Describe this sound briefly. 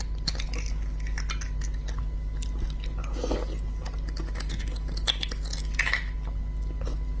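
Close-up eating sounds of beef bone marrow in chili sauce being sucked out of the bone and chewed: many small wet mouth clicks, with a few louder sucks spread through.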